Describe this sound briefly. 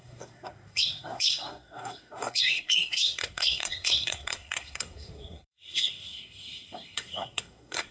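Javan myna singing.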